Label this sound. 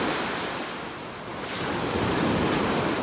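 ocean waves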